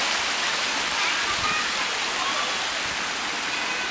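Water in an outdoor fountain pool flowing and splashing, a steady rushing sound with faint voices over it.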